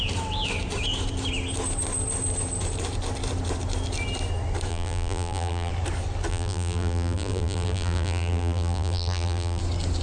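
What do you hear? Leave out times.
Woodland ambience: birds chirping and whistling now and then over a steady low hum, with light scratchy ticks of an oil-paint brush working on a small panel.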